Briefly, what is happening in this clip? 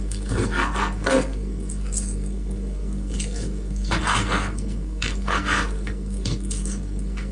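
Kitchen knife cutting raw chicken breast into chunks on a plastic cutting board.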